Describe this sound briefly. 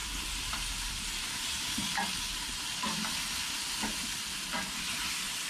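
Chicken kabobs sizzling steadily on a hot grill, with a few sharp clicks and taps as the skewers are turned over.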